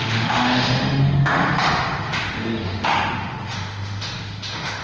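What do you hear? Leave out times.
Table tennis ball clicking back and forth off the paddles and bouncing on a Stiga table in a long rally.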